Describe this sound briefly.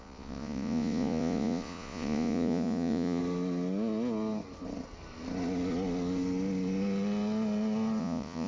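KTM 125 EXC's single-cylinder two-stroke engine, breathing through a DOMA Sixdays exhaust, revving hard as the bike is ridden fast, its pitch climbing and falling again and again. The throttle is shut off sharply several times between pulls, and the engine has just finished running in on a new piston.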